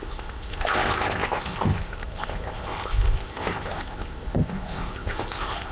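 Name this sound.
canoe paddle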